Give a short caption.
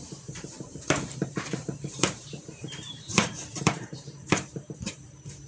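Kitchen knife cutting tomatoes into wedges on a plastic cutting board.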